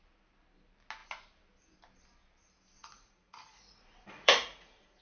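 Metal spoon clinking against a small stainless steel saucepan while stirring and lifting thick cooked flaxseed gel: a few light taps, then one louder clink that rings briefly near the end.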